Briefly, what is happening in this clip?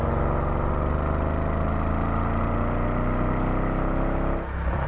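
A vehicle engine running under way, its pitch climbing as it pulls and dropping back at several breaks that sound like gear changes, over a steady hiss of road noise.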